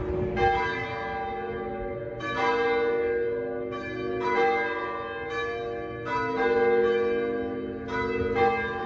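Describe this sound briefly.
Church bells ringing: several bells of different pitch struck one after another, each ringing on into the next.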